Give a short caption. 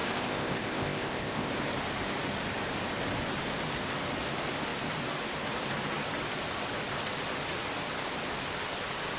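Steady rain falling, an even hiss of drops with no breaks.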